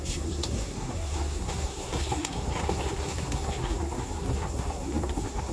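A pot of sinigang soup boiling hard on a gas stove burner: a steady bubbling with a hiss of steam, and a few faint ticks.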